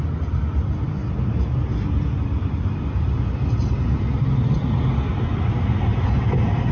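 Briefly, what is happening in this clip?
CAF Urbos 3 light rail tram approaching and pulling into a stop.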